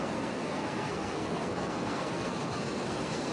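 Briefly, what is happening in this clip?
Heavy surf of a stormy sea breaking on a rocky shore: a steady rush of churning water that swells slightly in loudness now and then.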